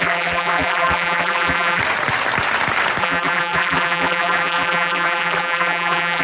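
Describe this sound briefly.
Studio audience applauding.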